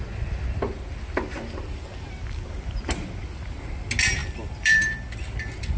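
Two sharp clinks about two-thirds of a second apart, the second ringing briefly, over a constant low rumble and scattered faint ticks.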